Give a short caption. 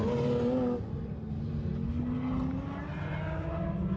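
BMW E36's M54B30 straight-six engine being driven hard on a race track, its revs climbing and dropping again and again through gear changes and lifts off the throttle.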